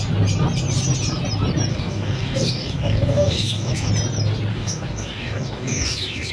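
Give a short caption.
A roomful of caged small birds (lovebirds, budgerigars and finches) chirping all at once: a dense, overlapping stream of short high chirps over a faint low hum.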